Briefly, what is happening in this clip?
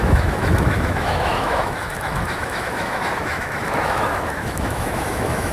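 Strong wind buffeting the microphone.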